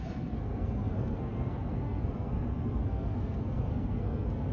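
Steady road and engine drone inside a pickup truck's cab at highway speed while it tows a travel trailer.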